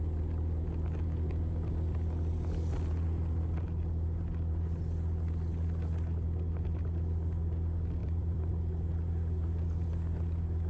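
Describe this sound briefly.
Motorcycle engine running steadily under way, a loud low drone.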